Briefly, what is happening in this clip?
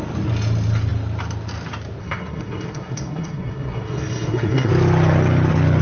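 Steel planting mechanism of a homemade manual rice transplanter clinking and rattling as the seedling pusher is worked up and down by hand.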